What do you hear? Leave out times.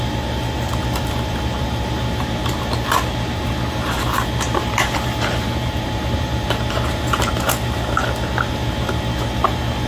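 Scattered sharp clicks and taps of a package being handled and worked open by hand, over a steady low hum.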